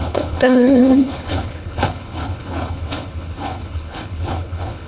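A glass dip pen scratching across paper in quick, repeated short strokes, about three or four a second, as squiggly ink lines are drawn. A short hummed voice sound comes about half a second in.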